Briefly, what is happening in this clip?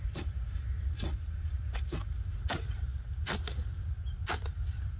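Short-handled hoe chopping into dry soil and grass.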